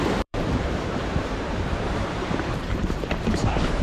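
Steady rush of sea surf and wind on the microphone. About half a second in it drops out briefly to silence at a cut, then carries on, with a few faint ticks near the end.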